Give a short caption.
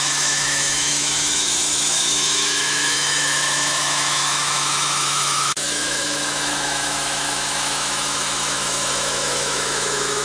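Belt grinder running, its abrasive belt grinding a steel knife blade: a steady motor hum under the rasp of the belt on steel.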